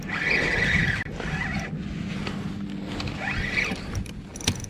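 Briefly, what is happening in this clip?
Spinning reel being cranked in short bursts.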